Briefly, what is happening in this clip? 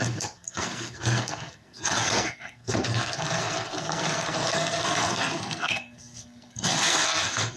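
Lionel 1065 toy locomotive's electric motor whirring in short, irregular bursts as the transformer throttle is worked.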